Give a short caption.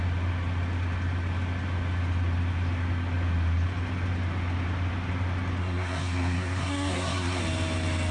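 An engine running steadily with a low drone.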